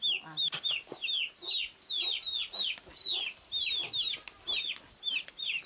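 Young chickens peeping over and over, each peep a short high falling whistle, several a second, with a lower clucking call near the start.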